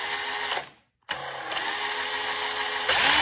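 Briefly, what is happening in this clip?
DeWalt XRP cordless drill running a two-stroke chainsaw engine cutaway by its crankshaft, up to about 2000 rpm. The motor whine steps up and down in pitch as the speed changes.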